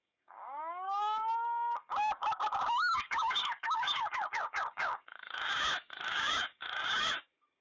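Green pigeon (punai) call: a whistled note that rises and then holds for about a second and a half, then a quick run of wavering, warbling notes, ending in three harsh, rasping calls.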